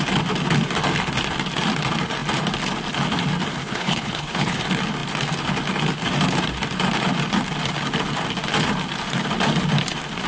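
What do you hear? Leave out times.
Steady rain falling, with many separate drop hits heard close by.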